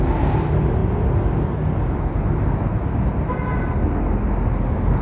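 Steady low rumble of road traffic, with a brief hiss just after the start and a short high tone about three seconds in.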